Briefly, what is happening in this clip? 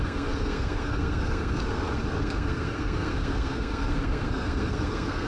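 Wind rumbling on the microphone over a steady hiss of open-air ambience.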